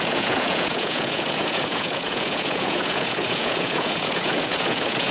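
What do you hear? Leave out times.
Hailstorm: a dense, steady patter of hailstones hitting the ground and grass.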